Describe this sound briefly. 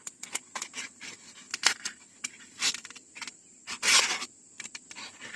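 Handling noise of a small speaker driver being pushed and scraped into a polystyrene foam block.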